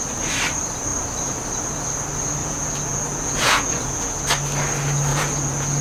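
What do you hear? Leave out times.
Insects chirring in one steady high-pitched tone, with a few brief swishes of a microfiber towel wiped across a car's waxed paint.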